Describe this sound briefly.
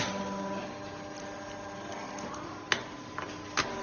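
Vertical injection molding machine running with a steady hum, broken by a few sharp clicks and clatters of plastic as the molded RJ45 cable plugs are handled.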